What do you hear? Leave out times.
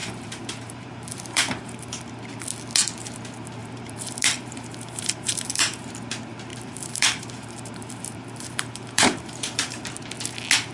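Copper pressure flaker pushing flakes off the edge of an obsidian biface.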